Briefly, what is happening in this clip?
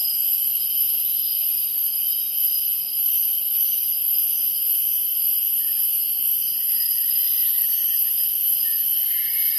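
Borneo rainforest ambience: a steady, high-pitched drone of insects and cicadas.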